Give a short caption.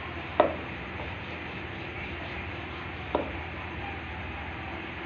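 A wooden rolling pin worked over a slice of white bread on a marble countertop.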